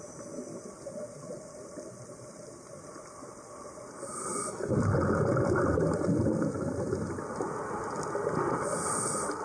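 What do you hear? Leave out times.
Scuba diver breathing through a regulator underwater.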